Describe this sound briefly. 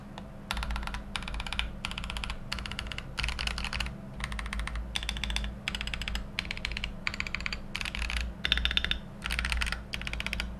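Typing on a GMMK Pro mechanical keyboard with lubed Boba U4T tactile switches, an FR4 plate, plate and case foam and Akko ASA keycaps.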